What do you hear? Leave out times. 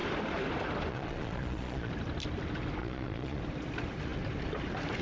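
Sea waves washing against breakwater rocks, with wind buffeting the microphone as a steady rumble.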